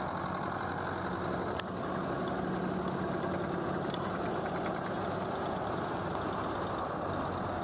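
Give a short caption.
Old farm tractor engines running steadily as a convoy of tractors drives slowly past, one after another.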